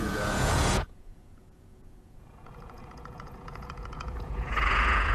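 Film trailer soundtrack playing: a loud noisy sound cuts off abruptly about half a second in, then after a quiet stretch a rapid, even ticking builds into a loud burst near the end.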